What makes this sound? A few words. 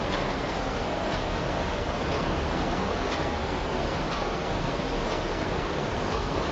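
ticking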